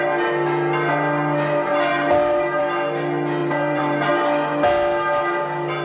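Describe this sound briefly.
Full peal of several swinging church bells heard up close in the belfry. Their clapper strokes fall irregularly and overlap, while the bells' tones ring on without a break.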